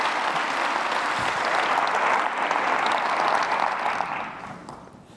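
Audience applauding, a dense patter of clapping that dies away about four seconds in.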